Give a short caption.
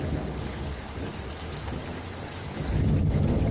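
Heavy rain pouring down on a stone rooftop, a steady hiss with deep rumbling that comes and goes.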